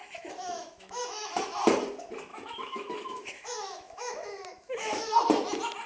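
A baby laughing in a fit of giggles, in repeated bursts, the loudest just before the end.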